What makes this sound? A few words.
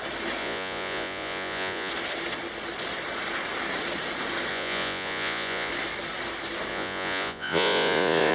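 ship horn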